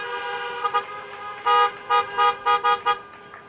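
Many car horns honking together as applause. A held chorus of horns dies away in the first moments, followed by a scattering of short toots.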